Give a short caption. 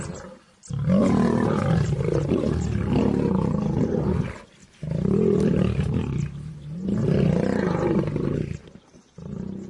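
Male lions roaring in a fight.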